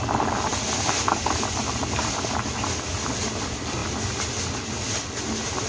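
Soy-sauce braising liquid with eggs and pork boiling hard in a cast-iron pot: a steady, rapid bubbling with many small pops.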